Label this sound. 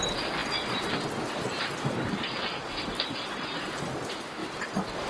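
earthquake rattling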